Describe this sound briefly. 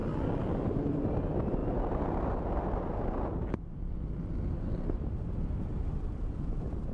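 A Honda motorcycle's engine running under way with wind and road rush.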